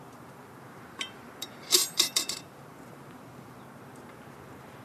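Metal charcoal tongs clinking as charcoal briquettes are set on a cast-iron Dutch oven lid: two light clinks, then a quick cluster of louder clinks about two seconds in.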